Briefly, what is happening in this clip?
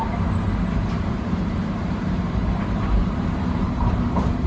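Bombardier tram running along the track, heard from inside the driver's cab: a steady low rumble with an even humming tone.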